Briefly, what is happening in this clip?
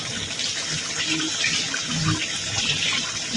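Mutton kosha cooking in a pan: a steady sizzling hiss.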